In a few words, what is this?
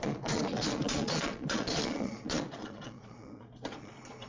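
ratcheting screwdriver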